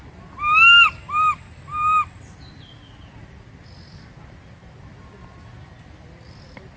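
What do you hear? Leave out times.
Baby macaque crying, separated from its mother.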